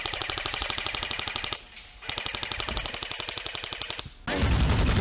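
Airsoft electric gun firing two full-auto bursts of rapid, even clicks, each about two seconds long with a short pause between. About four and a half seconds in, a louder, rougher noise sets in.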